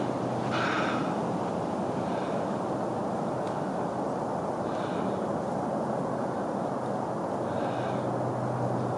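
A person breathing close to the microphone, a soft breath every two to three seconds over a steady hiss.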